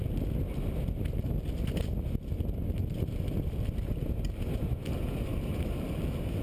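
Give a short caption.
Wind buffeting the microphone of a helmet camera on a fast mountain-bike descent, with knocks and rattles from the Santa Cruz Nomad over rough dirt.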